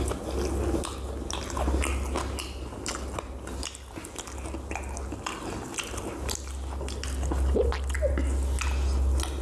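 A person chewing and biting food into a close lapel microphone: a dense run of sharp, wet mouth clicks and smacks, with a low rumble coming and going beneath.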